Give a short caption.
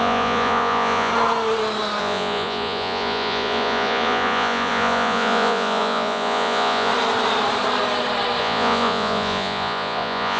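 Several racing go-kart engines running at high revs on the track, their overlapping whines rising and falling as the karts accelerate, brake and pass.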